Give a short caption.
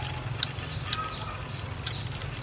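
Small birds chirping over and over in short, falling high calls, over a steady low hum. Scattered sharp clicks come from chewing and handling crispy fried chicken.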